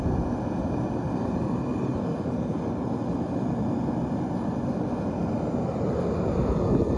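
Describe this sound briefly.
Propane burner of a Devil Forge melting furnace running steadily at full heat, a loud even rush of gas flame.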